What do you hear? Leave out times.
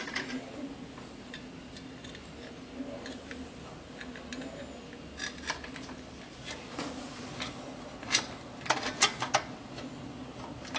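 Small metal clicks and taps of screws and an Allen key against the sheet-metal heat shield of a Kaleido coffee roaster as the screws are fitted.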